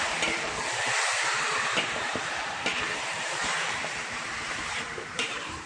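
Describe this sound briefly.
Raw marinated chicken pieces sizzling as they fry in a hot metal wok.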